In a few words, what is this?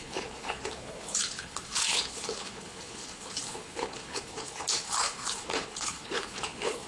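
eating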